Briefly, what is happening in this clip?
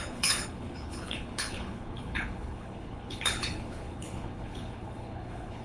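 Eating sounds: small irregular clicks and clinks against a plate.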